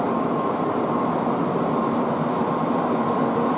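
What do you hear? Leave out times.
Kyushu Shinkansen Sakura train standing at the platform, its on-board equipment humming steadily: a constant noise with a few fixed tones that keep the same pitch throughout.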